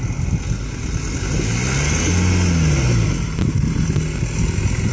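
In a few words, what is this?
van engine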